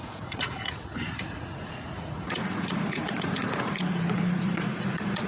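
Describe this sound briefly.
Hand wrench work on the bolts of a V6 engine's upper intake manifold: scattered clicks and clinks of a metal tool and bolts.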